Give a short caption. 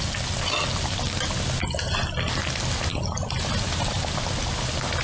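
Tempura-battered catfish fillet deep-frying in hot oil in a wok: a steady sizzle and crackle of bubbling oil, with a couple of sharper pops.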